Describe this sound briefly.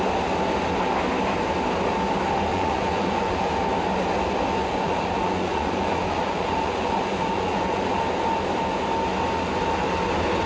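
Tokyo Metro 08 series subway car running at speed, heard at the gangway between cars: a loud, steady rolling rumble of wheels on rail.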